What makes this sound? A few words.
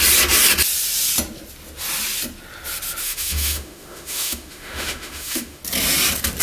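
sanding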